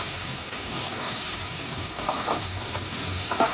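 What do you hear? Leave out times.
Broccoli and garlic sizzling in hot oil in a nonstick pot, with a steady hiss, while a slotted spatula stirs them, scraping and tapping against the pan now and then.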